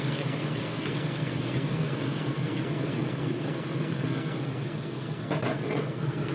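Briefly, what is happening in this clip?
Steady low kitchen hum from a lidded wok of soup heating on a lit gas burner.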